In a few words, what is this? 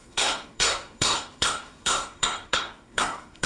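hammer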